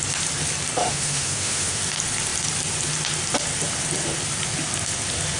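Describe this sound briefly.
Sliced onions frying in hot oil with mustard seeds, chana dal and curry leaves, the tempering for a keerai kuzhambu: a steady sizzle with scattered small pops.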